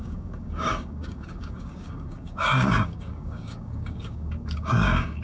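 A man blowing out hard through pursed lips, three short heavy breaths about two seconds apart, the first faint. He is trying to cool a mouth burning from extremely hot chicken-wing sauce.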